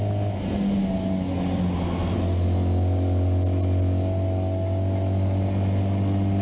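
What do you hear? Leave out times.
Citroën 2CV race car's air-cooled flat-twin engine running hard at high revs, heard from inside the car's cabin.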